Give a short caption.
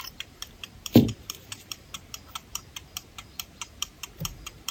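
Henry Massy verge fusee pocket watch of about 1710 ticking, faint, fast and even. A few louder clicks and knocks come from its silver pair case being handled.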